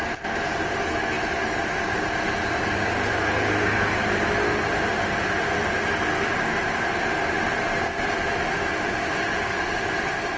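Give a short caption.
Food deep-frying in a vat of bubbling oil.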